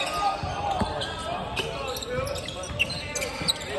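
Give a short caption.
Indistinct voices of players talking across a large gym, with a basketball bouncing on the hardwood court a few times and short high sneaker squeaks, all with hall echo.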